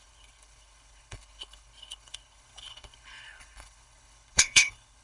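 A metal teaspoon and can clinking against a firework mortar tube as a teaspoonful of petrol is spooned in: a few light clicks and some handling, then two sharp clinks in quick succession near the end.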